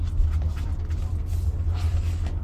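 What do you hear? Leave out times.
Paper and small craft tools being handled on a work table: scattered light taps and clicks as journal pages are turned and things are picked up and set down.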